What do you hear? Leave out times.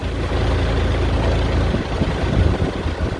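Low, steady rumble of the Costa Smeralda cruise ship's machinery as the ship maneuvers close alongside the quay.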